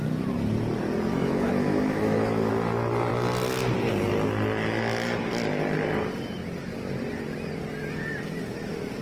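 A motor engine passing by, growing louder over a few seconds and then fading out about two-thirds of the way through.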